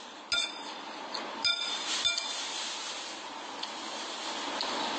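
Metal spoon clinking against a ceramic plate three times in the first two and a half seconds, each strike ringing briefly, over a steady hiss of air conditioning.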